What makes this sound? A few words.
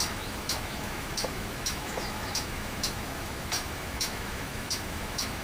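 clock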